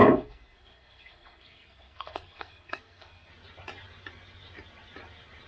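Raccoon eating dry cat food from a small dish on wooden deck boards: one sharp knock just after the start, then scattered light clicks as it eats.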